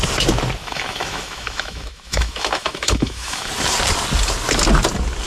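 Rustling, clicks and knocks as someone moves about inside a small Daihatsu kei van, pushing past cloth window curtains and opening the driver's door. The loudest knock comes about five seconds in, over low rumbling from handling the camera.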